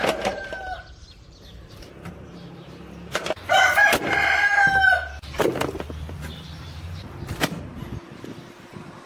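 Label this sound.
rooster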